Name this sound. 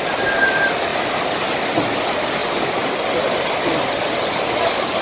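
floodwater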